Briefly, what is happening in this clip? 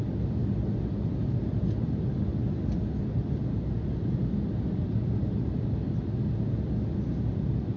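Steady cabin noise of an Embraer 190 airliner in flight, heard from a window seat by the wing: a low, even rumble of its GE CF34 turbofan engines and airflow, with no change in pitch or level.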